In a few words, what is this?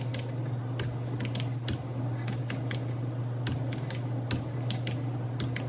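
calculator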